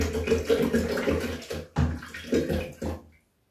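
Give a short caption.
Water poured from a bottle into an electric kettle.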